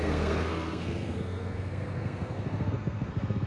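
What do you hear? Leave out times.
Road traffic: a vehicle's noise swells and fades as it passes over a steady low engine hum.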